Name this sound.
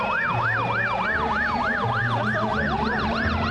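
siren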